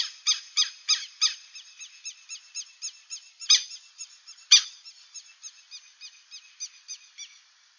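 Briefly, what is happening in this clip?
Buff-necked ibises calling in chorus.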